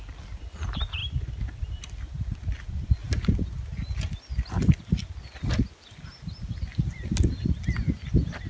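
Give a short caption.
Wind buffeting the microphone outdoors: an uneven low rumble that swells and drops, with a few faint clicks.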